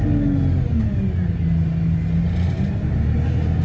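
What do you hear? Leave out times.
Bus engine heard from inside the passenger saloon. It revs up as the bus pulls away, dips, revs up again.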